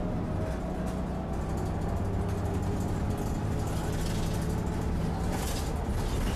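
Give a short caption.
Heuliez GX 337 city bus with a ZF automatic gearbox under way, heard from inside.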